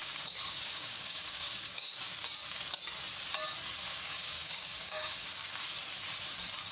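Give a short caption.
Bacon and egg fried rice sizzling in a hot wok while a metal spatula stirs and tosses it, with frequent scrapes and clicks of metal on the wok.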